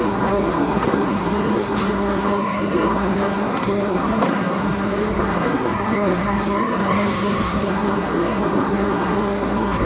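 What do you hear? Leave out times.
A machine motor running steadily with a hum.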